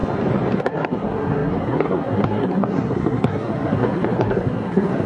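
Aerial fireworks shells bursting one after another in a steady rumble of overlapping booms, with sharp cracks standing out every second or so.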